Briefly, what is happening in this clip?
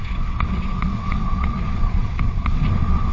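Wind rushing and buffeting over a GoPro HD camera mounted on the strut of a flying 14 m Cabrinha Switchblade kite: a deep rumble with a wavering whistle through it and many sharp ticks.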